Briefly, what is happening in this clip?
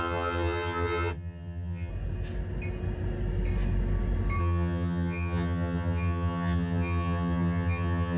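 Freight train diesel locomotives passing close by: a steady, loud engine rumble with wheels on the rails and evenly spaced clicks.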